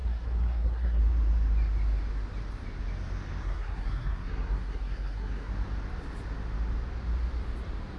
Standing in front of the Cathedrale Notre Dame. The sound of the passing by traffic and steps on the stairway to the church - hen the sound of the hour bell play of the church.
international city scapes and topographic field recordings